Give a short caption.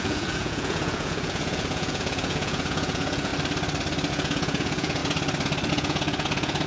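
Steam omnibus running steadily along the road as it passes.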